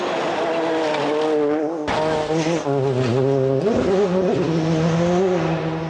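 Rally cars running hard at high revs on a gravel stage: a Ford Focus rally car's engine, then after a sudden cut a second rally car passing, its engine note dipping and rising again through a gear change about three and a half seconds in.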